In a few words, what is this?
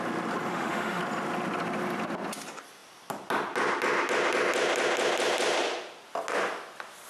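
drill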